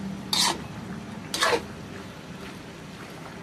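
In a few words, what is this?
spatula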